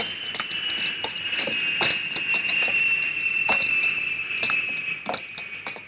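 High-pitched whine of a jet airliner's engines, slowly falling in pitch as they wind down, with irregular light clicks and taps throughout.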